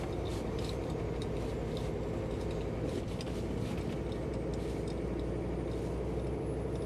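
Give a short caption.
Renault HGV's diesel engine running steadily, heard from inside the cab, with scattered short knocks and rattles.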